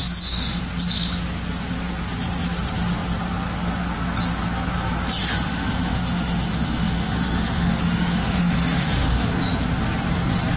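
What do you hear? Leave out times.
Paintbrush rubbing in small circles on fabric stretched in an embroidery hoop, working acrylic paint into the cloth: a faint, continuous scratchy rubbing over a steady low hum.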